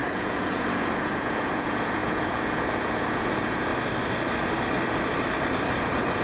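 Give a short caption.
Bajaj Pulsar 150's single-cylinder engine running under way with wind rush, heard from the rider's seat.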